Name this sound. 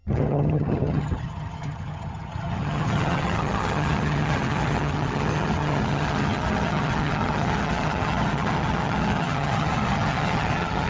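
combine harvester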